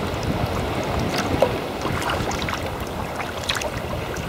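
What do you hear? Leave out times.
Sea kayak being paddled in calm water: faint trickling splashes from the paddle blades and drips, over a low, steady wash of water against the hull.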